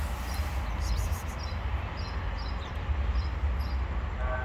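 Outdoor street background: a steady low rumble, with faint short high chirps now and then and a brief pitched call near the end.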